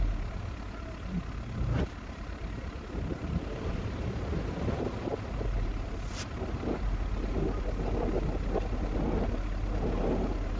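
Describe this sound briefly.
Dump truck's diesel engine running while its raised bed tips out a load of soil, with dirt and stones sliding and knocking as they pour off.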